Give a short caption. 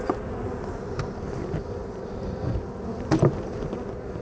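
Honeybees around an open hive buzzing in a faint, steady hum.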